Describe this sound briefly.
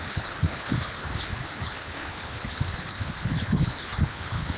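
Steady rain falling on the ground and pavement, an even hiss with scattered drip ticks. A few low thumps stand out.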